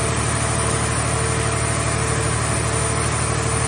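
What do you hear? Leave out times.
Mobile scrap car baler's power unit running steadily as its hydraulic grapple crane swings a crushed car body, a constant low hum.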